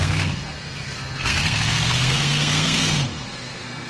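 Pickup truck engine revving hard while driving off-road through tall grass. There is a short surge right at the start, then a longer one from about one and a half seconds in, where the pitch climbs a little before the engine drops back near the end.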